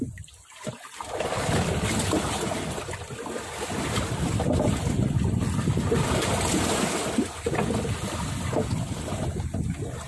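Wind buffeting the microphone over waves splashing around a small open fishing boat, with a few faint knocks. A brief lull comes about half a second in, then the wind and water noise picks up again.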